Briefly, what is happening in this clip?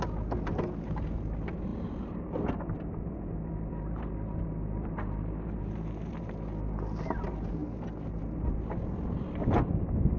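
JCB 3DX backhoe loader's diesel engine running steadily under hydraulic load while the backhoe digs coal.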